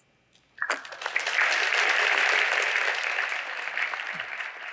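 Audience applauding. It starts suddenly about a second in and slowly fades toward the end.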